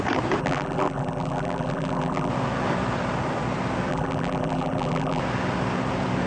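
Steady low engine drone of fire apparatus running at the scene, with a quick cluster of sharp cracks and pops about half a second in.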